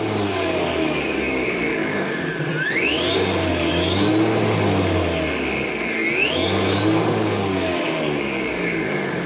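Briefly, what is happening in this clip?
Spark-ignition petrol engine revved again and again, each rev rising quickly in pitch and sinking back more slowly toward idle.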